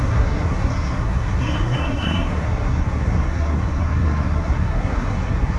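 Steady low rumble of background vehicle noise, with a faint brief high tone about two seconds in.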